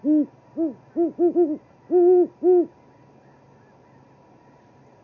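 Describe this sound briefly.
A great horned owl hooting.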